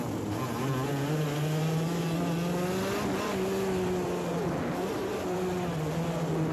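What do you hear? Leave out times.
IAME kart's single-cylinder two-stroke engine running hard on track, its pitch climbing on the straights and dropping back under braking several times, heard onboard over wind and tyre noise.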